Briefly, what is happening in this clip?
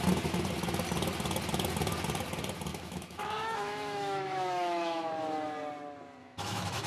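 Loud hot-rod and truck engines in a string of short cuts: a supercharged V8 rumbling as it pulls away, vehicles driving past with a falling pitch, and an engine revving up in pitch later on.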